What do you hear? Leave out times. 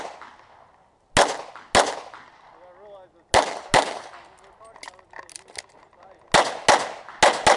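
A CZ Shadow 2 9mm pistol firing a USPSA stage string: shots mostly in quick pairs with short pauses between.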